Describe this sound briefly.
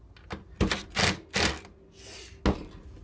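Cordless impact driver sinking 3.5-inch stainless steel screws through a cedar keel into a wooden decoy body, in many short trigger bursts, with two longer runs at a rising whine. Softer handling knocks come first.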